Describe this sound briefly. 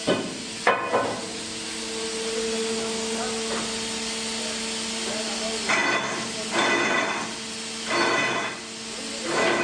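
Underground hydraulic drill rig running with a steady hiss and hum.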